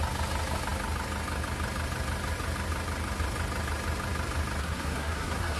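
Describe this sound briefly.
2018 SsangYong Rexton Sports 2.2-litre diesel engine idling evenly and quietly, without shaking. The engine has just been rebuilt, with bored cylinders and a new crankshaft, pistons and bearings, and the heavy banging of its earlier broken crank cap bolt is gone.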